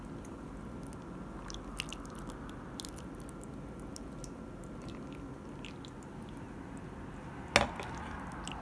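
A ladle scooping through a broth-filled hot pot: soft wet squishing and small scattered clicks, with one sharp knock against the pot about seven and a half seconds in.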